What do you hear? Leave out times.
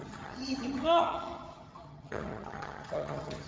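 Table tennis rallies: the ball clicks sharply off the bats and the table in quick irregular runs, pausing between points.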